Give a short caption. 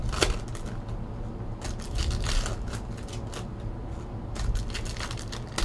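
Trading-card pack wrappers crinkling and tearing as packs are opened, with the cards handled and stacked. The rustling comes in short, quiet spells, with a few sharp clicks among them.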